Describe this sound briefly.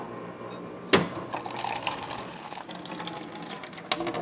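Coffee machine dispensing.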